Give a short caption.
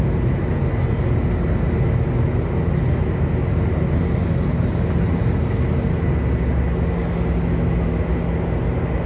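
Ship diesel engines running with a steady low drone.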